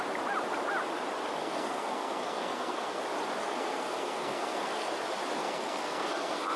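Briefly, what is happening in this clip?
Steady wind noise over open grassland.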